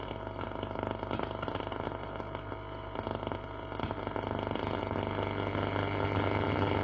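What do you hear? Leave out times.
A 1939 Mende Super MS216-W valve radio giving static and hiss with no station coming through, over a steady low hum.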